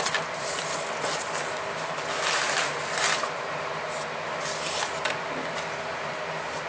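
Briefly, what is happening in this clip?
Sheets of paper and foam core board being handled on a tabletop.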